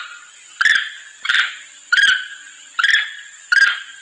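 Long-tailed macaque's call, played as a lure to draw other monkeys in: a sharp cry repeated about six times at an even pace, roughly one every three-quarters of a second, each starting abruptly and trailing off.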